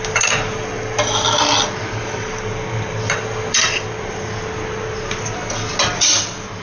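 Steel spatula scraping and clinking against an iron dosa griddle and a plate as pieces of fried bread are lifted off and set down: a scrape about one and a half seconds in and several short sharp clinks.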